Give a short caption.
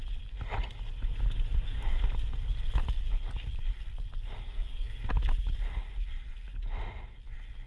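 Santa Cruz Megatower mountain bike descending a rough dirt singletrack at speed: a steady rumble from the tyres, the ground and wind on the action-camera microphone, with constant rattling and knocking from the chain and frame over roots and bumps.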